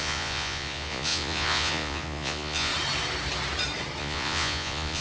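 Flywheel-driven mechanical power press running with a steady low hum and repeated clattering as a steel strip is fed through it to punch cultivator blade blanks.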